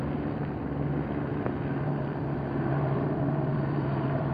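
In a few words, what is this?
helicopter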